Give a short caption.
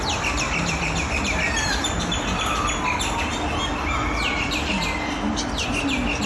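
Small birds chirping.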